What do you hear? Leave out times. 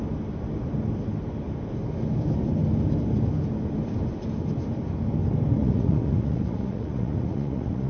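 Steady low rumble of tyre and engine noise inside a car's cabin while driving.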